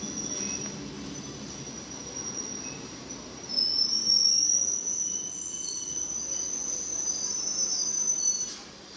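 Electric local train (EMU) slowing to a stop at a platform: wheels rumbling on the rails with a thin, high-pitched wheel and brake squeal that rises slightly about three and a half seconds in and holds until near the end. A short, sharp hiss comes just before the end.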